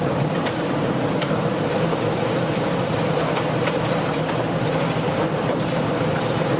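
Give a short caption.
Long-reach demolition excavator running with a steady engine and hydraulic drone while its crusher jaws chew into reinforced concrete, with frequent cracks and the clatter of falling concrete debris.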